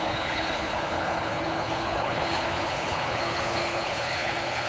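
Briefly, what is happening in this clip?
Jet aircraft engines running steadily.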